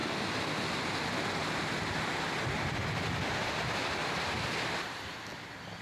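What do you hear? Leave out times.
Wind buffeting the camcorder microphone over the wash of waves and surf on open water.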